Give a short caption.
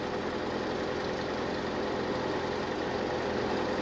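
Engine of a tracked log loader running steadily as it moves in to pick up a log.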